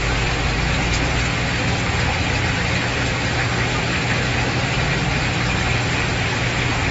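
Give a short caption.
Steady trickling, splashing water with a low, even hum under it: an aquarium's circulating water and pumps running.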